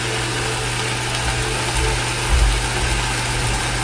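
Sliced mushrooms frying in a small saucepan: a steady, soft sizzle.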